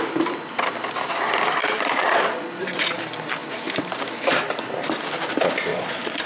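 Hands handling a clear plastic case and cardboard packaging: scattered light clicks and rustles, with the loudest cluster about one and a half seconds in.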